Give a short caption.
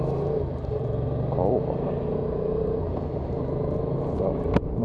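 Yamaha XSR700's 689 cc parallel-twin engine pulling away from a stop and accelerating.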